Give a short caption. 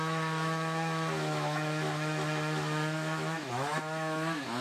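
Chainsaw running at high revs while cutting wood.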